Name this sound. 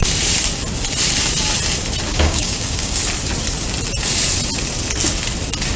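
frying pan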